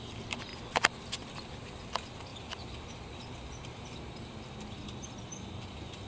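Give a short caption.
Model trains running on a layout.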